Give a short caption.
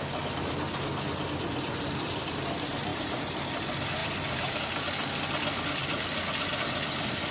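Grain pouring in a heavy stream from a combine harvester's unloading auger spout into a trailer: a steady rush, like gushing water. The combine's engine runs steadily underneath.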